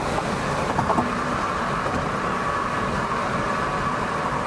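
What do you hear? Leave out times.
Steady highway driving noise heard inside a moving car's cabin: tyre roar and wind at cruising speed.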